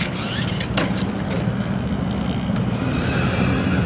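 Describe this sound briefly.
Scale RC crawler truck's electric motor and geartrain whining as it crawls over loose gravel, the pitch rising and wavering with the throttle.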